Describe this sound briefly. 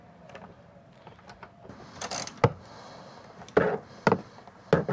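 Small socket ratchet with a 10 mm socket clicking as bolts are undone inside a car's rear door, with scattered knocks of the tool against the door and trim.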